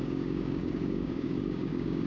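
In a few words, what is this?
motorcycle engine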